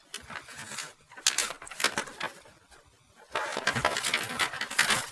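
Paper pages of a printed instruction booklet being handled and turned: short crisp rustles and flaps of paper, with a busier run of page-flipping about three and a half seconds in.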